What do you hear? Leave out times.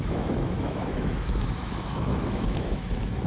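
Loud, steady wind rumble on the microphone of a bike-mounted action camera riding at about 35 km/h.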